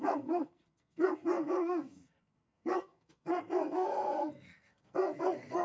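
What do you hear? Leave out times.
Newfoundland dog barking over and over, loud short barks coming singly or in quick twos and threes.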